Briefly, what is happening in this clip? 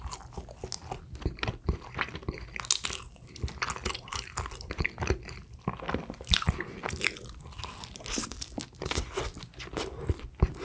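Close-miked mouth sounds of someone biting and chewing sweet bread: many irregular wet smacks and clicks.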